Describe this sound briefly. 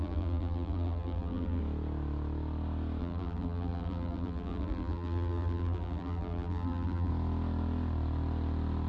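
ATV engine running as it is ridden, a steady low drone with the revs rising and falling.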